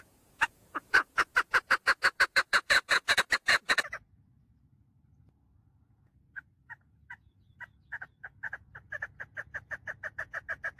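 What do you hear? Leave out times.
Female chukar partridge calling.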